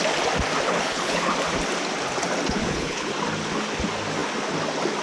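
Shallow rocky stream running steadily, with a few dull knocks from the camera being handled.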